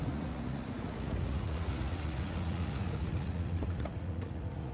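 Car engines running slowly in a low, steady rumble as the cars roll to a stop. The tail of a police siren's falling wail cuts off right at the start, and two faint clicks come about four seconds in.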